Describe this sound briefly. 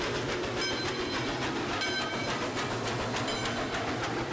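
Aberdeen & Rockfish No. 40 steam locomotive drawing closer.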